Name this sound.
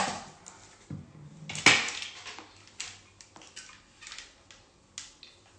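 hair crimper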